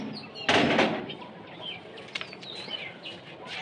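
Small birds chirping in the background with short, high twittering calls, and a brief burst of noise about a second in.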